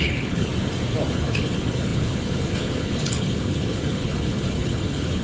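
Steady low room hum, like ventilation or an air-handling fan, with a brief faint voice sound near the start and a few faint clicks.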